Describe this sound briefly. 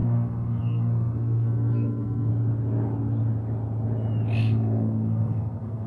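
Steady low motor hum.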